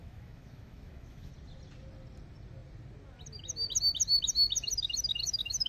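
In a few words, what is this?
saffron finch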